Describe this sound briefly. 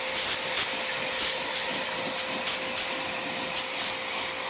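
Pressure washer running with a steady whine while its jet hisses against the fins of a split-type air conditioner's indoor evaporator coil, washing out the clogged dirt.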